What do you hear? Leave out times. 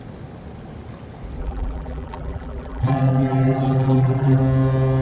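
Wind and water noise.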